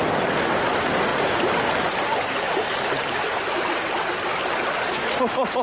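Fast river water rushing over rocks below a weir, a steady wash of white water. A little over four and a half seconds in, a quick run of short pitched pulses starts, several a second.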